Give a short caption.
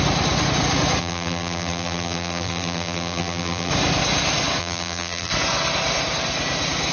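Home-built bandsaw mill running steadily and ripping a plank lengthwise.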